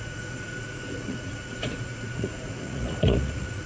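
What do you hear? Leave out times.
Inside a Hakone Tozan Railway Moha 1 electric railcar: a steady high-pitched whine, with several sharp knocks and clunks.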